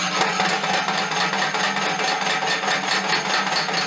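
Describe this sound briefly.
Small homemade anvil-mounted power hammer (the Hardy Hammer) running, its ram striking red-hot mild steel bar stock on a bottom die in a fast, steady rhythm over a steady hum, as a tong jaw is forged. The blows break off briefly a few times.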